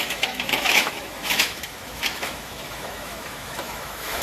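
A large house fire crackling and popping, with several sharp pops in the first two seconds or so over a steady noise that carries on after them.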